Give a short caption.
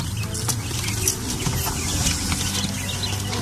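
Newly hatched quail chicks peeping in short, high calls, with a few sharp clicks, over a steady low hum.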